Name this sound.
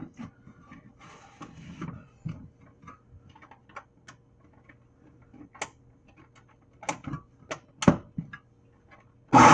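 food processor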